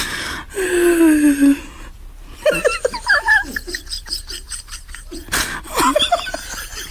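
A person laughing in gasping, wheezing bursts, with a single sharp knock about five and a half seconds in.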